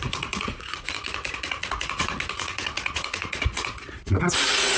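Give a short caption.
A fast run of spritzes from a trigger spray bottle wetting the carpet mat with cleaning solution.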